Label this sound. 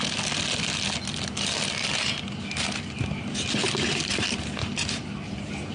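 plastic bag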